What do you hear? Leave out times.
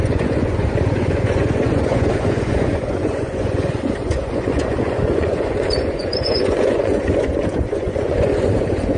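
Small motorbike engine running steadily while riding along a dirt track.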